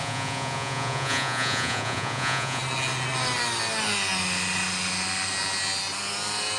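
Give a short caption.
Guild rotary multi-tool spinning a cutting disc through the metal rail of OO gauge model railway track: a motor whine that sags in pitch each time the disc bites, over a high grinding hiss.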